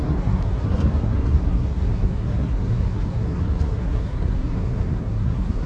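Typhoon wind buffeting the microphone: a steady low rumble with no let-up.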